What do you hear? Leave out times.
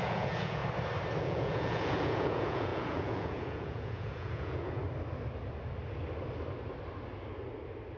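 Boeing 737-800's CFM56-7B26E turbofan engines spooling up to takeoff thrust.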